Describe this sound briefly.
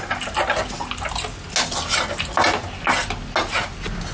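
Close-miked eating: wet chewing and mouth clicks, with a spoon and chopsticks clinking and scraping against bowls in sharp, irregular knocks.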